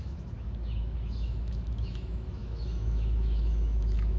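Outdoor street ambience: scattered faint bird chirps over a steady low rumble, which grows a little past the middle.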